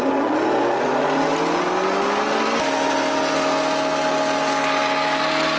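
Feed shredder (hammer mill) running through its 2 cm plate on the second pass of moringa branches and maize stalks, a loud mechanical hum over a noisy rush. Its pitch climbs steadily for about three seconds as it spins up, then switches suddenly to a steady higher tone.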